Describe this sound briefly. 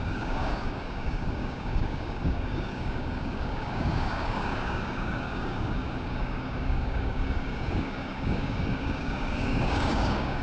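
Honda Ruckus scooter's small single-cylinder engine running at riding speed, with wind buffeting the microphone.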